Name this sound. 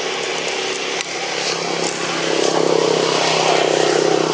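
vehicle engine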